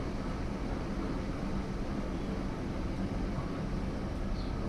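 Tokyo Metro 08 series electric train running between stations, heard from inside the car: a steady rumble of wheels on rail and car-body noise.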